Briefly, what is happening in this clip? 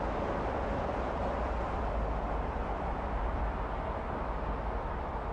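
Steady road and traffic noise of a car driving through city streets, with a deep low rumble underneath.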